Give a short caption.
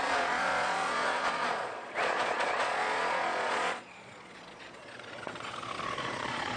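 Electric angle grinder spinning a buffing wheel against an aluminum truck wheel, cutting its center and back wall with the first, coarse polish. The motor runs with a pitch that wavers as it loads against the metal.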